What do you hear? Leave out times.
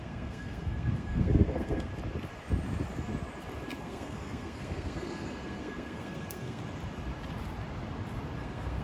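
City street ambience.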